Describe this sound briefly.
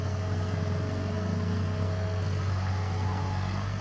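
Komatsu PC75UU mini excavator's diesel engine running under load as it digs dirt.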